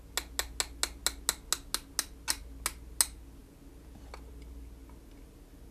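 About a dozen rapid light taps, roughly four a second, on a Remington 700 firing pin assembly to knock the stuck cocking piece off the firing pin. The tapping stops a little under three and a half seconds in.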